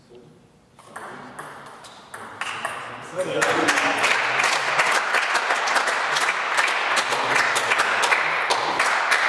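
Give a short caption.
Table tennis play: the ball clicking off bats and the table in rallies, with two long stretches of loud crowd shouting and cheering between points.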